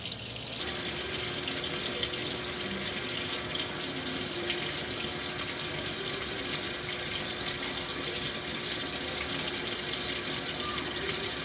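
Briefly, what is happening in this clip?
Water pouring into the tub of a top-loading washing machine as it fills, a steady rushing hiss.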